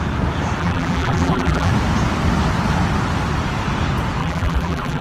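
Steady outdoor background noise: an even low rumble with a faint hiss above it, without change.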